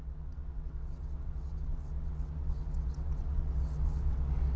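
A steady low hum, with faint soft rubbing as fingers spread silicone grease around the metal ring inside the thermos lid.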